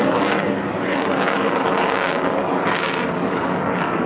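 Jet engine noise from an F-22 Raptor's twin Pratt & Whitney F119 turbofans as the fighter flies a demonstration overhead: a steady rushing sound that swells and eases slightly.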